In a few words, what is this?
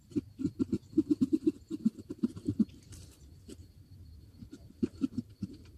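pumpkin carving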